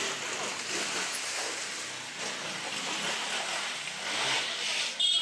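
Motorcycle traffic on a wet, muddy road: small engines and tyres through puddles, with voices in the background. A brief, loud, shrill horn-like tone sounds near the end.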